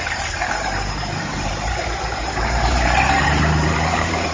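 Ten-wheel dump truck's diesel engine revving up as the truck pulls away under power. Its pitch rises from about one and a half seconds in and then holds near the end.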